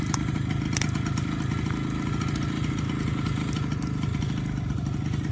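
A Harley-Davidson X-90 minibike's 90 cc two-stroke single-cylinder engine idling steadily.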